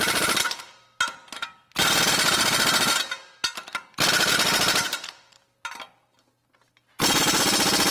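Air impact wrench hammering lug nuts tight through a 100 ft-lb torque extension, in four bursts of about a second each, one nut after another. The torque stick flexes under the hammering, so each nut stops at 100 foot-pounds and cannot be over-tightened.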